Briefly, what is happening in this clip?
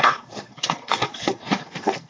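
Cardboard box packaging being pulled at and torn open by hand: a quick, irregular run of rustles, crinkles and scrapes.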